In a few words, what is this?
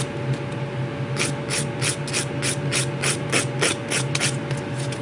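nail file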